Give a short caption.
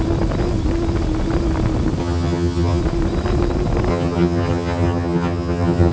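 Electric motors and propellers of a camera drone humming at one steady pitch, with wind rushing over the microphone.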